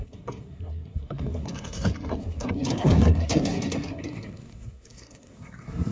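Lambs bleating amid knocks and rustling as they are handled and lifted into a metal livestock trailer, with a low rumble that is loudest about halfway through.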